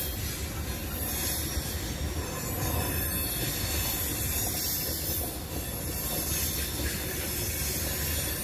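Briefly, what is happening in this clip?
Loaded coal hopper cars rolling past on steel rails: a steady low rumble of wheels with a continuous high-pitched wheel squeal over it.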